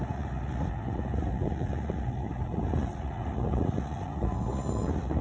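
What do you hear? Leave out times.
Heavy diesel machinery running steadily: a 1985 Jones tub grinder working alongside a skid-steer loader and a grapple loader.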